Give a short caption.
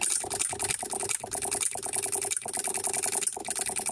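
Hand-built model solenoid (electric) hit-and-miss engine running with rapid, even clicking and a steady hum underneath. It is held down by a hand gripping its crankshaft, so it fires on every stroke.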